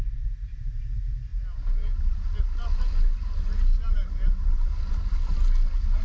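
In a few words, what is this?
boat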